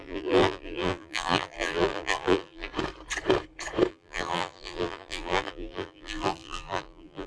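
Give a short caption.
A thick disc of frozen coloured ice being bitten and crunched between the teeth.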